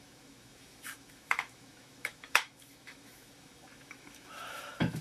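Drinking from a water bottle: a few short swallowing clicks and gulps, then a louder rushing sound ending in a sharp burst near the end.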